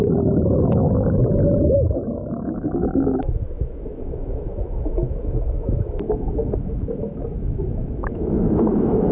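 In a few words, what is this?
underwater water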